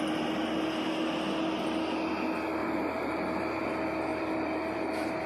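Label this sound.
vehicle engine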